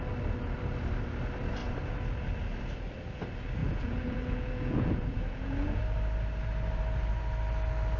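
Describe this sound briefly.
Skid-steer loader running while it carries a round hay bale toward a flatbed trailer.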